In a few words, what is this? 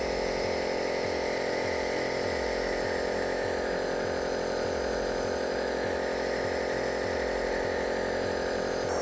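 nebulizer compressor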